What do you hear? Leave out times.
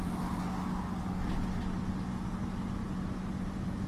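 Mercedes-Benz mixer truck's diesel engine running at a steady, unchanging pitch, heard from inside the cab.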